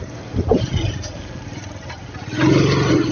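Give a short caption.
Kawasaki Boxer motorcycle riding over a rough, potholed dirt road: engine running.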